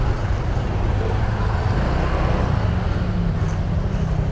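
Motorcycle riding along a street: steady engine and road noise with a heavy low rumble.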